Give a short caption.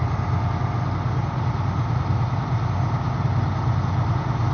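Heavy rotator wrecker's diesel engine running steadily, with a faint steady whine above the rumble.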